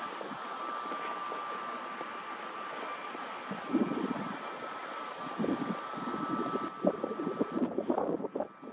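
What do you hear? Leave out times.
Wind on the microphone, with irregular rustling and knocks from the camera being carried while walking.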